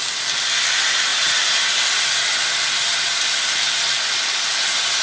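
Diced apples and sugar sizzling in an iron frying pan over a wood fire: a faint, steady hiss that grows a little louder about half a second in.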